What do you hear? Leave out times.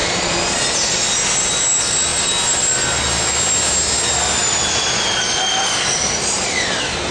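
Steady workshop machinery noise, with high squealing tones that glide up and down and a run of short, sharp squeaks.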